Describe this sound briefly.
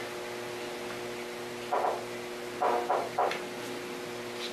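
Metal tools and a cast part being handled and set down on a surface plate: scattered light knocks and clicks with a few brief scrapes, over a steady low hum.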